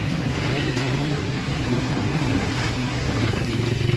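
Steady rumble of motor traffic, with a low, even engine drone underneath.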